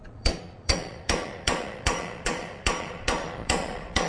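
Hammer blows on a steel pry tool driven into a seam of a robot arm's metal housing to split it apart: about ten sharp metallic strikes at a steady pace of about two and a half a second, each with a short ring, starting about half a second in.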